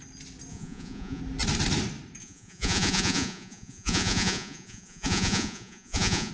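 M2 .50 calibre heavy machine gun fired in five short bursts, the first nearly one and a half seconds in, then about one a second.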